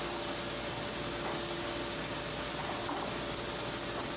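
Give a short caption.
Okamoto PSG-52DX surface grinder running.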